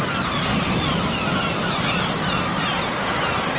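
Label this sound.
birds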